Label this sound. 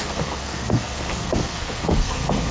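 footsteps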